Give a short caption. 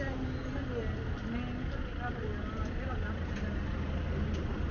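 Street ambience.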